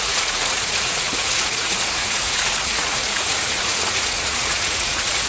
Sound effects > Objects / House appliances
fontana Trinità Monti
Recorded in Rome in front of the Barcaccia Fountain in Trinità dei Monti. Stereo with Zoom H4n.
water, Fountain, Rome